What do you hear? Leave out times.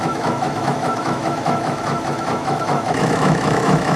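Sheldon Vernon horizontal milling machine running.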